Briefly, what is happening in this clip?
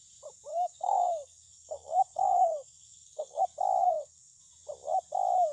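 Spotted dove cooing.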